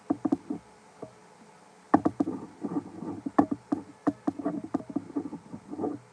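Plastic eyepiece unit of Nikon Aculon T01 binoculars being twisted off its thread by hand: irregular clicking and scraping. A short cluster of clicks comes early, then a denser run of clicks and scrapes from about one and a half seconds in, as the grip works the unit round.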